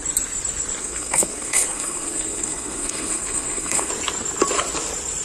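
A wooden spoon stirring raw chicken in a steel pot, with about four sharp clicks as it knocks against the pot, over a steady high-pitched insect drone.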